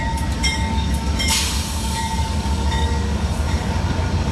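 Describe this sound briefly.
Amtrak GE P42DC diesel locomotives pulling a passenger train past at speed: a steady deep engine and rail rumble.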